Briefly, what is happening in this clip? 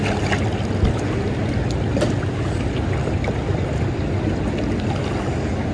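Fast, high Kenai River water rushing and swirling steadily around a wader standing waist-deep.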